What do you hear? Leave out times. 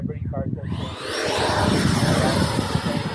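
Electric ducted-fan RC jet, a Freewing Mirage 2000, making three low passes. Each time its high whine and rushing air swell up loud and fade away, and the last pass is the loudest.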